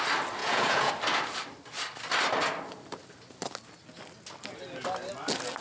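Metal shovel scraping and scooping hot coals in a barbecue pit, in long rasping strokes during the first three seconds, then lighter clinks and knocks.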